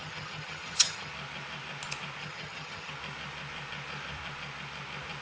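Computer mouse clicking while navigating web pages: one sharp click about half a second in, then a couple of fainter clicks a second later, over a steady low hum.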